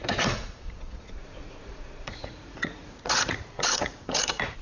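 Ratchet wrench clicking in several short bursts of rapid clicks, tightening the bolts of a kayak's rudder mount, with a few lighter metal clicks and knocks of the hardware before them.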